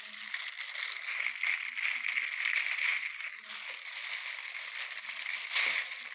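Steady hiss of background room noise, with faint low murmuring.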